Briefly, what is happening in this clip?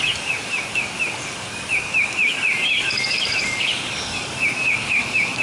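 Wild turkey gobblers gobbling.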